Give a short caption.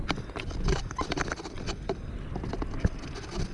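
Mountain bike clattering down a rough dirt trail: irregular sharp rattles and knocks from the chain and frame over bumps and ruts, over a steady low rumble of wind on the microphone.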